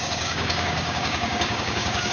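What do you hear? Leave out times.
Engine-driven vertical band sawmill running steadily, with its band saw cutting timber in repeated passes.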